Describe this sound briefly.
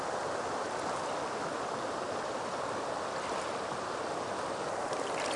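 Steady rush of shallow water.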